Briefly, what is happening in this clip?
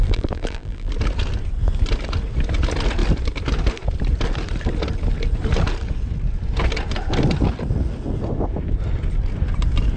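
Knolly Delirium downhill mountain bike ridden fast over a dusty dirt trail: a constant rush of wind on the microphone over tyre roar, with the bike's chain and frame clattering sharply over bumps and landings.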